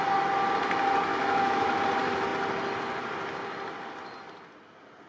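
A passing passenger train's wheels running on the rails, with a steady high tone held over the rumble; the whole sound fades away over the last couple of seconds as the train draws off.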